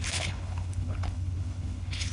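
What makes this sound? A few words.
book page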